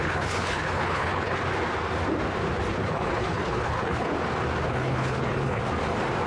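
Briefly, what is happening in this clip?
Tram running along its track, heard from inside: steady rolling noise of steel wheels on rail with a low hum from the drive.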